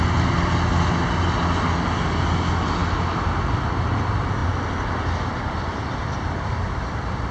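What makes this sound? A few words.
road traffic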